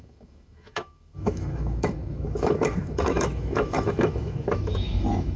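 A socket wrench working the rusty set bolt out of a juicer press's cast base: a couple of separate clicks, then from about a second and a half in a run of irregular metallic clicks and ticks. A low steady rumble starts at the same time.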